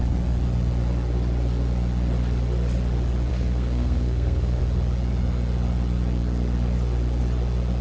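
Steady low electrical hum with faint room noise.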